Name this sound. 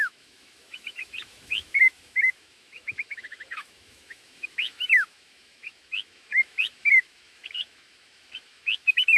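bulbul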